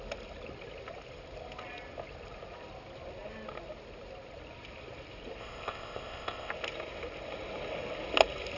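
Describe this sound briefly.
Underwater pool ambience heard through a submerged camera: a steady muffled water noise.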